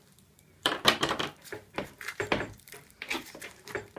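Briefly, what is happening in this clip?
Lineman's pliers snipping through the stripped plastic jacket and thin metal armour of a fiber-optic cable, with irregular crinkling and rustling as the pieces are handled.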